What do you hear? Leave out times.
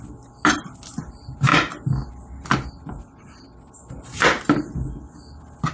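Chef's knife cutting through zucchini and striking a plastic cutting board: a string of sharp, irregular knocks with short pauses between them.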